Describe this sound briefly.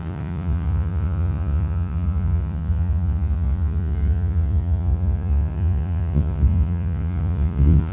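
Mitsubishi Outlander's 2.5-litre four-cylinder petrol engine idling steadily in Park, heard from inside the cabin.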